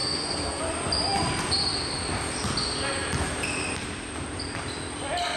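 Basketball dribbled on a hardwood gym floor, with sneakers squeaking in short, high squeals again and again as players move up and down the court.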